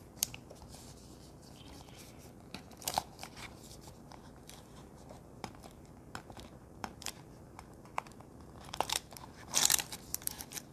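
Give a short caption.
Screen protector packaging being handled and opened by hand: scattered small clicks and crinkles of plastic and paper.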